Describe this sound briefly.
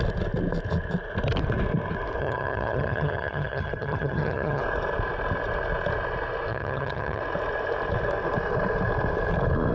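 Underwater sound picked up by a diving camera: a steady motor-like hum over low rumbling water noise.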